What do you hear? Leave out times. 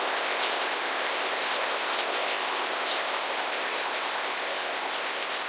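Steady rain falling: an even hiss of countless drops with faint scattered patters, no thunder.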